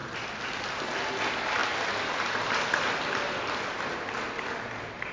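Audience applauding, swelling over the first couple of seconds and then fading away toward the end.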